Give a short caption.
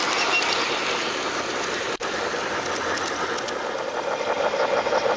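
Large-scale garden railway model trains rolling past close by: a steady fast clatter of wheels running over the track.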